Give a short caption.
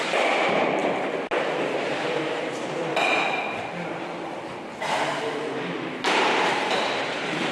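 Several sharp clacks and thuds of stocks being placed and colliding on the court, in a reverberant hall, over background talk.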